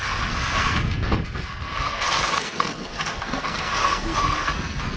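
Skis hissing and scraping through soft, tracked snow on a downhill run, with wind buffeting the helmet-mounted microphone.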